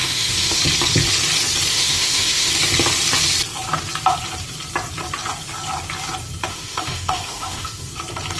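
Olive oil sizzling in a frying pan as anchovy fillets melt into it, stirred with a wooden spoon. The sizzle drops sharply about three seconds in, leaving quieter frying with scattered knocks and scrapes of the spoon on the pan.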